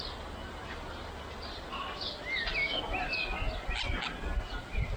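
Budgerigar chirping and warbling: a run of short high chirps, then wavering, gliding chatter through the middle. Two sharp clicks come a little past halfway, with low rumbling on the microphone in the second half.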